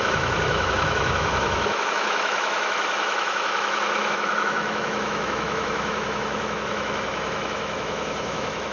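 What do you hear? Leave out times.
Old Ford farm tractor's diesel engine idling steadily.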